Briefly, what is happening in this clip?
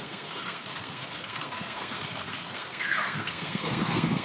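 Steady hiss of heavy rain and hail falling.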